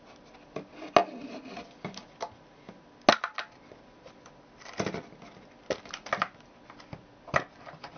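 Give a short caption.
Plastic cycling water bottle being handled: irregular sharp clicks and short scrapes as its clear dust cap and nozzle are worked open and shut and the bottle is turned in the hands.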